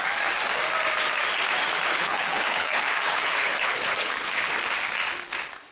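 Crowd applause: a dense clatter of many hands clapping, which fades near the end and cuts off abruptly about five and a half seconds in.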